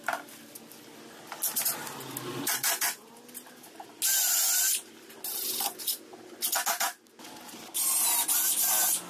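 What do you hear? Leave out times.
Ryobi cordless drill running in repeated short bursts as it drills and drives screws into wooden branch perches. The motor's whine wavers in pitch, and several bursts of rapid clicking come between the runs.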